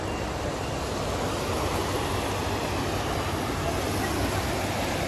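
Steady, even outdoor rushing noise on an open riverbank, with no distinct events.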